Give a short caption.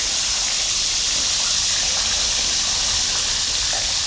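Steady outdoor ambience.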